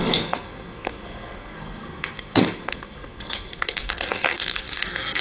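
Empty plastic water bottle twisted tight, its thin plastic crackling and clicking under the strain, and its cap blowing off with a sharp pop as the compressed air escapes. A run of rapid crinkling crackles follows near the end.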